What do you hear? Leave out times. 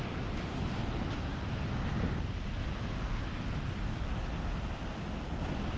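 Steady wind rushing over the microphone, mixed with the wash of ocean surf breaking on the beach.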